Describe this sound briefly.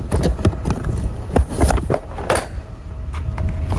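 Cardboard box being opened by hand, its tab and flaps pulled free with a series of sharp scrapes and knocks, over a steady low rumble.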